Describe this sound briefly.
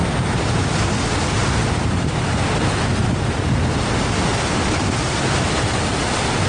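Choppy sea waves washing and splashing against large rock blocks at the water's edge, a steady surging noise, with wind rumbling on the microphone.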